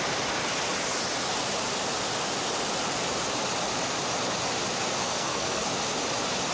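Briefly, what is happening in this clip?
Small river waterfall and rapids: white water pouring steadily over rocks in an unbroken rush.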